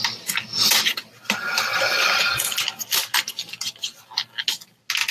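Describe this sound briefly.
Handling noise close to the microphone.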